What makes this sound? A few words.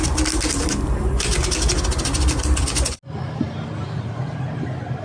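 plastic sachet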